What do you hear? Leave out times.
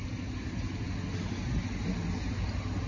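A car engine running at idle: a steady low rumble that holds at an even level throughout.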